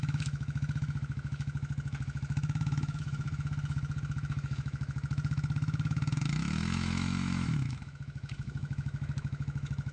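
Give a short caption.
Suzuki King Quad ATV engine running steadily under load while pulling a tree stump on a tow strap.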